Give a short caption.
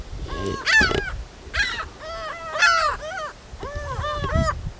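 A flock of gulls calling, many short arched cries overlapping one after another as the birds circle and squabble over food.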